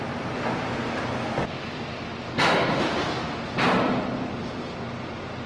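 Two loud metallic clanks, the second about a second after the first, as a vehicle rolls over a ferry's steel vehicle ramp. Each clank rings out over a steady background rumble of the dockside.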